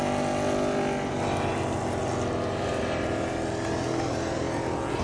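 MotoGP racing motorcycle engine running as the bike rides past on the circuit, a steady engine drone.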